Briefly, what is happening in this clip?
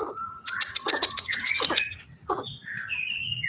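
Albino greater coucal calling in short falling notes and a few higher squeaky notes.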